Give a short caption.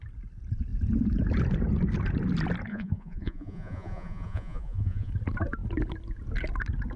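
Underwater sound of a scuba diver's regulator exhaling.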